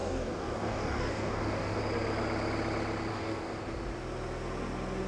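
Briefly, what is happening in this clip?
Aircraft towing tractor running steadily while moving slowly under load.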